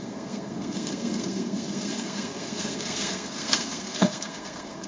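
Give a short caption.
Hen moving about in a straw-lined wooden nest box.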